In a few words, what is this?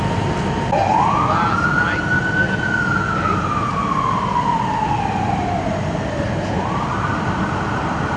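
siren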